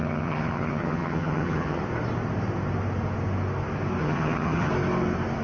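Steady low hum and rumble of background noise, with no distinct events.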